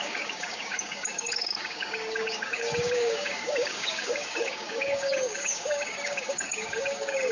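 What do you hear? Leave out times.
Picazuro pigeon cooing.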